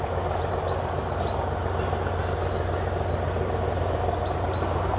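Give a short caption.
Distant diesel locomotive engine running steadily as a train approaches unseen, growing slightly louder, with small birds chirping repeatedly.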